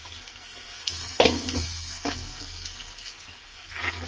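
Chopped onions frying in hot oil in a pan: a steady sizzle with a few louder crackling spurts.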